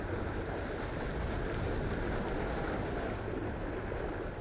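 Steady wind buffeting the microphone and water rushing along the hull of a small keelboat under sail.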